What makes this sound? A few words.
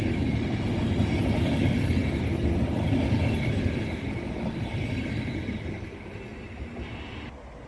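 passenger train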